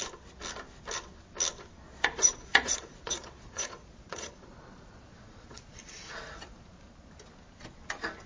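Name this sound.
ratchet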